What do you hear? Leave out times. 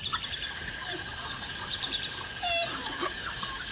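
Many birds calling together: a dense chorus of rapid, high chirps.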